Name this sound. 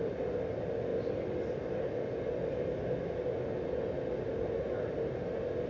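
white noise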